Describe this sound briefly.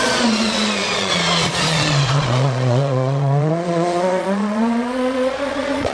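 Rally cars at full race pace, engines revving hard, pitch climbing through each gear and dropping on every shift and on braking, with tyre squeal in the corners. Several cars go by one after another, the first a Peugeot 306 Maxi.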